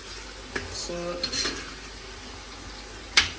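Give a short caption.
Metal spoon stirring in a metal frying pan of curry, clinking and scraping against the pan.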